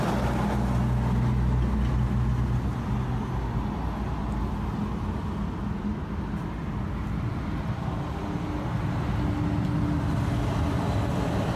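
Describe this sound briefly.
Street traffic: a steady low rumble of motor vehicles.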